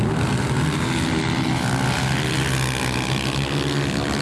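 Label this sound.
dirt bike engine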